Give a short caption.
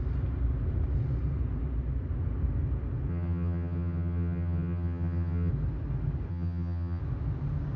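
Car driving through city traffic, heard from inside the car: a steady low road and engine rumble.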